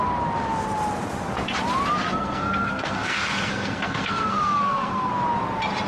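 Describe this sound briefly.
Emergency vehicle sirens wailing, slowly rising and falling, two of them overlapping at times.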